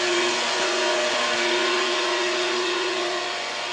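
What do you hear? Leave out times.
Steady mechanical drone of machinery.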